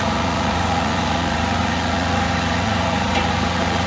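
Steady mechanical hum of a running motor, even throughout, with a faint hiss above it.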